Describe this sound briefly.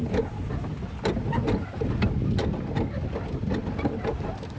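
A boat moving on the water: a steady low rumble with scattered knocks, and voices in the background.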